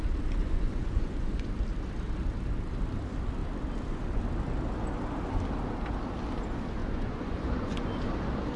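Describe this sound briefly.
City road traffic rumbling, mixed with wind buffeting the microphone of a moving bicycle.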